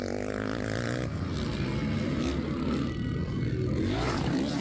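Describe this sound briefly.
Several motocross dirt bikes racing on a dirt track, their engines revving up and down in pitch as they climb, jump and pass.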